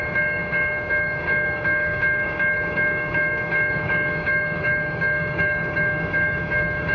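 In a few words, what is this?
level crossing bell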